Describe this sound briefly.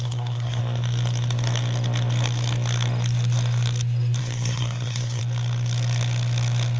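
Electric arc from a welder-fed carbon electrode burning inside a steel crucible of aluminium: a steady mains-frequency buzz with a continuous sputtering crackle, slowly getting louder.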